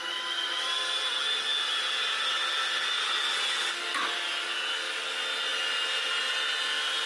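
iRobot Roomba J7 robot vacuum running as it drives off to clean, a steady whir with a high motor whine. A single short knock a little past halfway.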